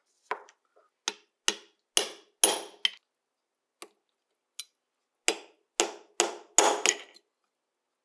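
A hammer tapping a metal punch down onto a pocket watch case part on a steel bench block: about fourteen sharp metallic taps at an uneven pace, each with a brief ring, coming faster and louder toward the end.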